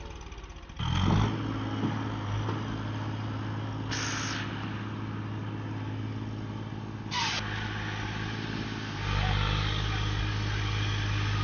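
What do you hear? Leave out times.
Tractor's diesel engine running steadily, its revs shifting several times.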